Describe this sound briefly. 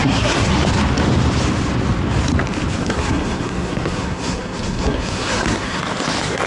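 Irregular rustling, soft knocks and clicks of a motorcyclist's riding jacket, gloves and gear being handled close to a helmet-mounted microphone.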